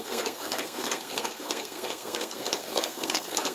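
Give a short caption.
A dog running on a dog treadmill: a fast, steady clatter of paws and claws on the moving belt, mixed with the machine's rattle.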